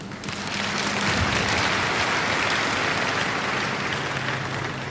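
Congregation applauding, the clapping swelling about half a second in and dying away near the end.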